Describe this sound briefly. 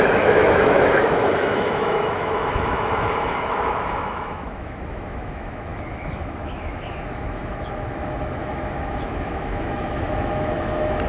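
A freight train headed by two ÖBB Taurus electric locomotives passes at speed.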